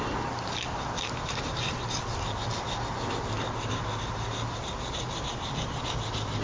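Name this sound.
knife slicing ham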